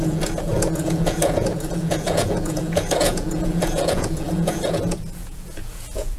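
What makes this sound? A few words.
sewing machine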